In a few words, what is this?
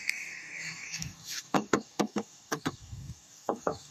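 clicks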